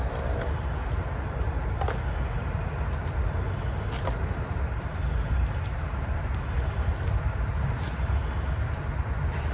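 Dry firewood sticks knocking together a few times as they are laid out for a campfire, over a steady low wind rumble on the microphone and faint short bird chirps.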